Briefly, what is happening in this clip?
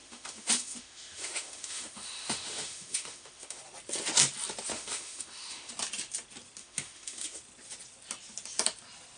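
Hands handling and opening a cardboard product box: irregular taps, knocks, scrapes and rustles as the box is turned, slid and its flaps opened.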